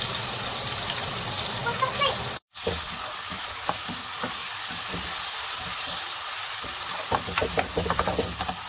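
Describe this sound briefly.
Chopped onion, garlic and tomato sizzling in a frying pan while a spoon stirs and scrapes, with scattered clicks of the spoon against the pan.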